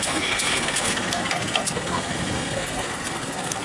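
Busy roadside street noise: engines idling and people talking, with a few sharp clinks of a steel spoon against the metal serving tray.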